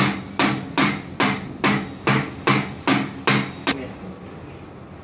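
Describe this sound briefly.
Rubber mallet striking the steel pay-off shaft of a cable cutting machine's pay-off stand, driving the tight-fitting shaft home.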